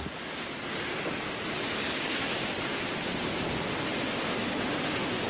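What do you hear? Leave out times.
Wind buffeting the microphone.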